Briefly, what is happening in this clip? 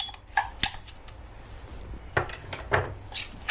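A metal spoon stirring and scraping in a stone mortar, a run of irregular clinks against the stone.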